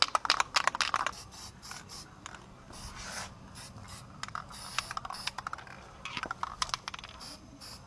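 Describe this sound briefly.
Aerosol spray-paint can being shaken.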